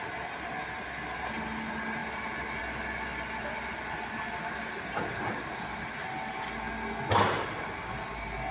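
Hydraulic crawler anchor drilling rig running: a steady mechanical drone with several steady whining tones over it, and a brief, louder rush of noise about seven and a half seconds in.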